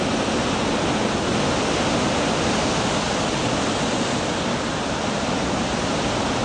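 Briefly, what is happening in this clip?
Heavy ocean surf breaking over coastal rocks: a loud, steady rush of white water with no separate crashes standing out.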